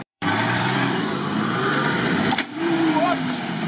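An off-road SUV's engine revving hard as the stuck vehicle, hung up on its frame in deep mud, tries to drive free. The sound cuts out briefly near the start, and the revving eases about two-thirds of the way through.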